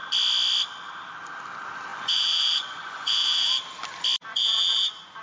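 Building fire alarm horn sounding the temporal-three evacuation code: half-second high buzzing blasts about a second apart, in sets of three with a longer pause between sets.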